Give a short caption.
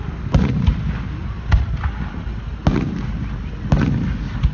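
Aerial firework shells bursting in a steady barrage.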